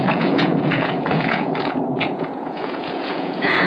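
Footsteps of a group of people tramping through woodland undergrowth, with irregular crackles and snaps. A single louder snap or thump comes just before the end.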